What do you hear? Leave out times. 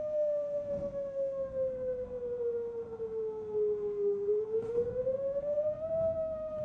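Whelen outdoor warning siren sounding its wail test tone.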